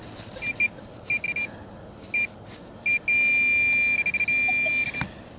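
Metal detector target tones: several short high beeps, then one long steady tone of about two seconds that cuts off sharply. The detector is signalling a coin target, an Australian $2 coin.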